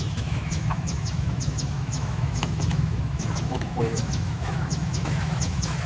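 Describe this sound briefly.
Forest ambience.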